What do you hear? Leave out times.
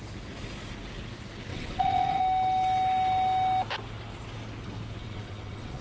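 Empty coal hopper cars rolling past on the rails, a steady noise of wheels and cars.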